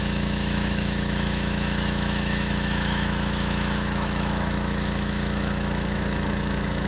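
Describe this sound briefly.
Pressure washer running steadily, its motor humming under the hiss of the high-pressure water jet spraying a car's body.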